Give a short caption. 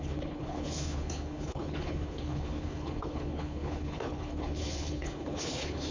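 Close-up eating sounds: a person chewing a mouthful of food.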